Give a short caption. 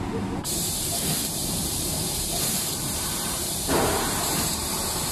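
Fiber laser cutting machine's cutting head hissing with its assist-gas jet as it cuts 2 mm stainless steel sheet.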